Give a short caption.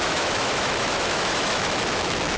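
Rally car driven at speed on a special stage, heard from an onboard camera: a loud, steady wash of engine and road noise with no clear pitch.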